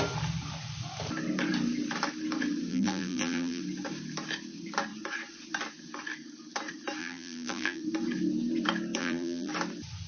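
Wooden spatula stirring and tossing fried paneer, onions and capsicum in a steel kadai, scraping and knocking against the pan in many quick clicks. A frying sizzle runs underneath.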